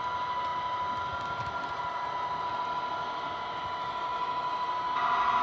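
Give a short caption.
Model Class 66 diesel sound from a Soundtraxx Econami sound decoder played through the locomotive's small speaker.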